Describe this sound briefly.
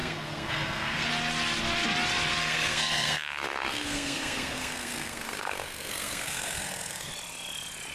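Battery-electric radio-controlled helicopter flying aerobatics: the motor and rotor whine keeps rising and falling in pitch with the manoeuvres.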